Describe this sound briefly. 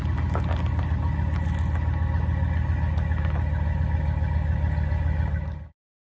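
Ram pickup truck reversing slowly toward the trailer hitch.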